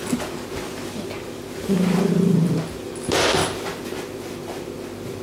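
A Shetland sheepdog opening a red soft-shell suitcase and climbing inside: a low steady sound lasting about a second, then one sharp knock about three seconds in as the dog gets into the case.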